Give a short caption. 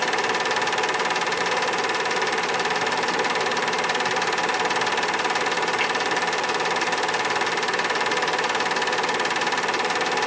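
Home-movie film projector running: a steady, unchanging mechanical whir with a few constant tones.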